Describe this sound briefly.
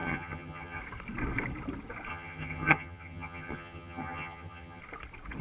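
Water sloshing and splashing along the hull and outrigger float of a two-person outrigger canoe under paddle, with a low rumble and a few sharp knocks.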